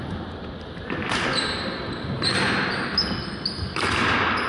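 Echoing indoor hockey hall ambience: sneakers squeaking on the wooden floor amid a low hall rumble, with three short loud bursts of noise, the loudest near the end.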